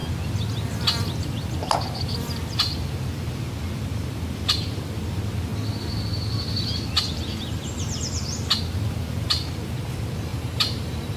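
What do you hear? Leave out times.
Air rifle shot.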